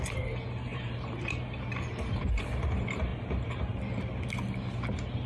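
Chewing and small mouth and finger sounds of someone eating fried fish by hand from a foam container. Scattered small clicks, one low thump near the middle, and a steady low hum underneath.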